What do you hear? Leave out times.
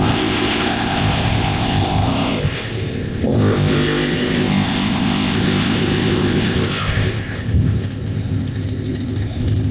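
Multi-tool pole chainsaw cutting overhead branches.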